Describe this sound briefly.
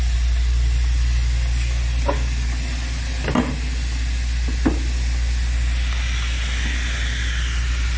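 Steady low rumble from a lit gas stove burner heating a pot of boiling water. Three short knocks and clinks of cookware come through it.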